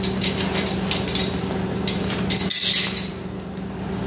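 Small metal clicks and clinks from the hook and buckle of a boat-cover tie-down strap being handled, with the loudest rattle a little before three seconds in. A steady low hum runs underneath.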